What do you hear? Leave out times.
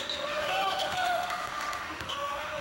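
Basketball being dribbled on a hardwood court during live play, with the crowd's voices murmuring steadily underneath.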